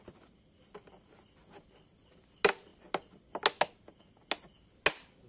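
Sharp clicks and crackles of a thin, ribbed plastic jar being gripped and pressed by hands, a scattering of them in the second half, over faint, steady chirping of crickets.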